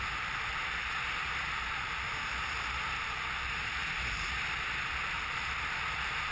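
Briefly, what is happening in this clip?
Steady wind rush over the camera's microphone during a speedriding flight.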